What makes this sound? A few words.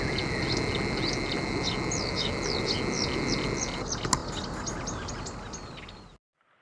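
bird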